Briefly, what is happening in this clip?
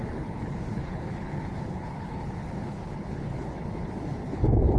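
Thunder from a thunderstorm rumbling low and steady.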